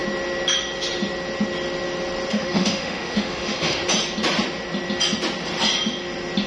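Commercial stand mixer running with its dough hook turning flour into bread dough: a steady motor hum with a rhythmic knocking a few times a second and occasional clicks.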